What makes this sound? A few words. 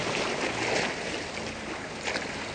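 ocean waves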